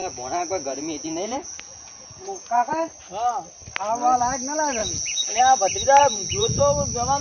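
Insects trilling in a steady, high-pitched drone, broken off briefly about one and a half seconds in, under people's voices.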